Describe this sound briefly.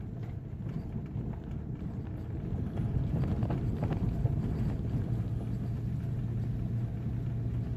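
Toyota FJ Cruiser's V6 engine running steadily, heard from inside the cabin while driving slowly over a rough dirt track, with rumble and light knocks from the uneven surface.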